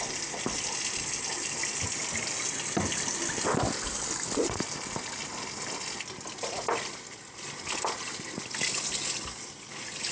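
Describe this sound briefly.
Kitchen tap running onto a raw turkey in the sink, with water splashing as hands rinse the bird.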